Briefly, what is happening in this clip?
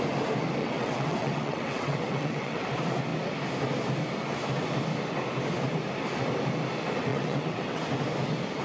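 JR Freight EF210 electric locomotive and its long train of container wagons passing close by, the wheels on the rails making a steady loud rumble and clatter.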